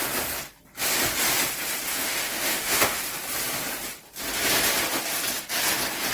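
Plastic bags full of varenyky rustling and crinkling as they are handled and shifted about. The sound stops briefly twice, about half a second in and again past the middle.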